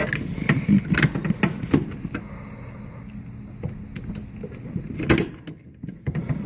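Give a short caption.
Hand screwdriver turning a screw into the sheet-metal cover of a dishwasher's electrical junction box, with irregular clicks, taps and metal scraping as the cover and screw are handled.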